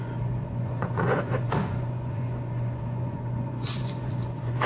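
Small metallic clicks and ticks from a precision Torx screwdriver and a tiny knife body screw being backed out and handled. There are a few light ticks about a second in, one sharp click at about a second and a half, and two more near the end.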